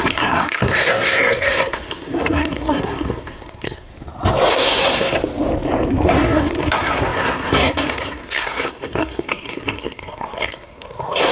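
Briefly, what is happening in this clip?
Close-up mouth sounds of chewing soft, saucy macaroni, with a wooden spoon scraping and knocking against the pan as mouthfuls are scooped up.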